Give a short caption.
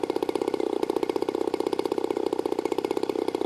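RCGF 60cc rear-exhaust two-stroke gasoline engine running on a test stand with a propeller while its carburetor is adjusted with a screwdriver.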